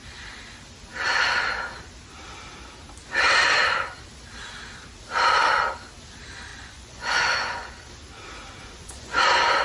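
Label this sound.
breathing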